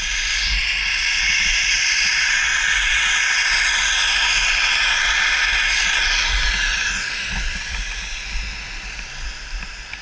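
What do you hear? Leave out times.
Skis sliding fast over hard-packed snow, a steady scraping hiss with wind rumbling on the camera microphone.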